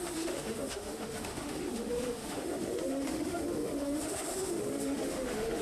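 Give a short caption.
A flock of fancy pigeons cooing, many birds at once, their calls overlapping and unbroken.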